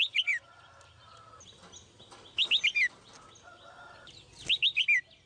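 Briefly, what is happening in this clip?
Red-whiskered bulbul calling over and over.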